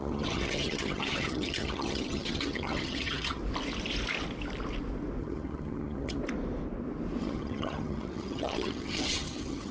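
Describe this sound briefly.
Water dripping and trickling from a wet cast net and around the wading man's boots in shallow water.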